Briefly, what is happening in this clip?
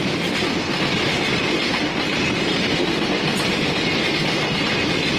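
Long container freight train passing: a steady rumble of steel wheels on rail, with repeated clickety-clack as the wagons' wheels cross rail joints.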